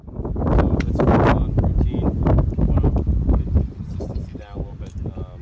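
Wind buffeting the microphone in loud, gusty bursts that start suddenly just after the opening. Muffled voices come through under the wind in the second half.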